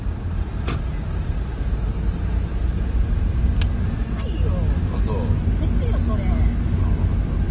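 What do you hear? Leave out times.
Inside a moving car on a wet, slushy road: a steady low rumble of tyres and engine, with scattered sharp ticks.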